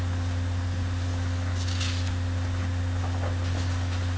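Steady low electrical hum on the recording, with a faint short rustle about two seconds in.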